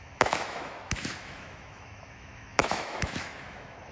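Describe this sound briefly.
Phantom Fireworks Silversonic Warhead, a 200g 12-shot cake, firing its shots in sequence.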